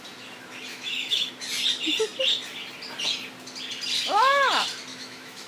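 Yellow-headed amazon parrot making a string of soft, scratchy chirps and squeaks, then about four seconds in one loud drawn-out 'oh'-like call that rises and falls in pitch.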